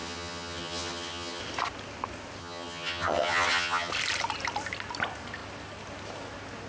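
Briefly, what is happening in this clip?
Hands rinsing a raw chicken leg in a stream: water splashing and dribbling in irregular bursts, over the steady flow of the stream.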